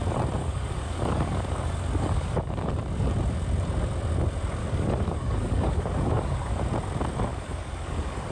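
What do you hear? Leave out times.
Riding on a moving motorcycle in city traffic: a steady rumble of bike and road, with irregular gusts of wind buffeting the microphone.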